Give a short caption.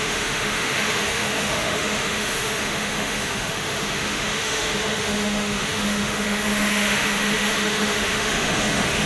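Airliner jet engines idling: a steady roar with a constant hum and a high whine.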